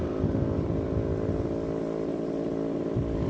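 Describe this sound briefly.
A motor vehicle engine running loud and close, its pitch dipping and rising again several times.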